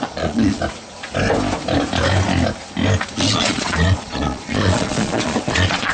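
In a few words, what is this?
pig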